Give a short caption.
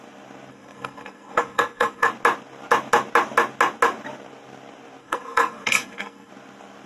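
Metal exhaust parts, a perforated baffle tube and steel washer, clinking and tapping together.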